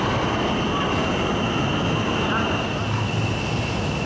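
Steady outdoor evening ambience: a constant high-pitched drone, typical of an evening insect chorus, over a low rumble of distant city traffic, with a faint short chirp about two and a half seconds in.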